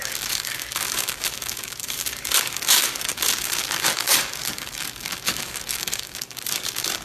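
Clear plastic garment bag crinkling and rustling as it is handled and pulled open, with a few sharper crackles about two and a half and three seconds in and the loudest near four and a half seconds in.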